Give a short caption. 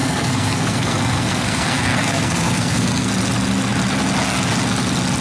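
Engines of several lifted mud trucks idling and running at low speed, a deep steady rumble whose pitch wavers a little as they are throttled.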